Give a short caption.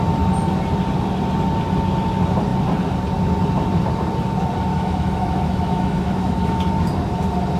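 Kawasaki C151 metro train running at speed, heard from inside the carriage.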